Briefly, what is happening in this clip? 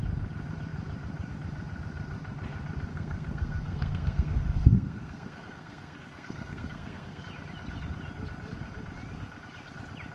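Kubota ZT140 single-cylinder diesel engine on a cage-wheeled two-wheel walking tractor, chugging steadily under load.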